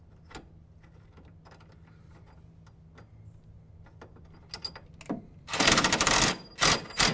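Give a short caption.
Hand ratchet clicking as a bolt is run into the steering-shaft U-joint at the steering rack.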